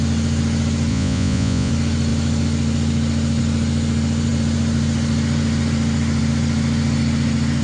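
Heavy truck's diesel engine running steadily at cruising speed, heard from inside the cab. The drone holds one even pitch throughout.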